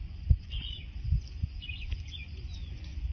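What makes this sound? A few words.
bird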